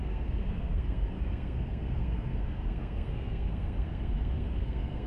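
Steady in-flight cabin noise inside an Airbus A321: an even, mostly low-pitched rush of engines and airflow.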